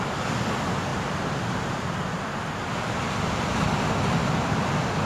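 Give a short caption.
Surf breaking and washing on a sandy beach, a steady rushing noise that swells and eases, with wind on the microphone.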